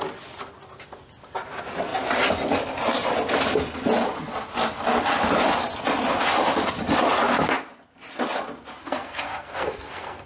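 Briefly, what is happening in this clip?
Razor knife scoring a sheet along a metal level and the sheet being worked along the score: a few sharp knocks first.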